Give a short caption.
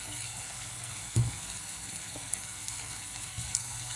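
Sliced mushrooms sizzling gently in a frying pan, with a few sharp taps and clicks scattered through as utensils and food touch the pan.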